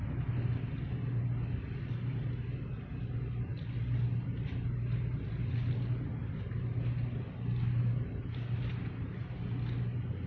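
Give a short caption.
Marine diesel engine running steadily: a loud, low hum that pulses regularly, with a fainter hiss above it.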